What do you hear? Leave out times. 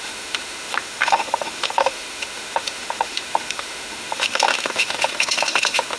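Irregular clicks, taps and knocks of hard plastic and metal parts being handled as the top-mounted intercooler is fitted back over the engine.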